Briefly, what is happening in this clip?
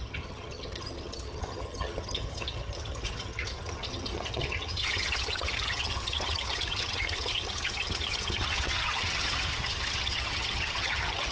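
Hot oil sizzling and crackling in a deep-frying cauldron as battered chicken drumsticks are lowered in to fry.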